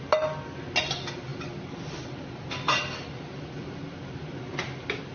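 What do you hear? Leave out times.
Steel spoon clinking and knocking against a glass bowl and a nonstick pan as raw eggs are tipped into the pan: a handful of sharp clinks.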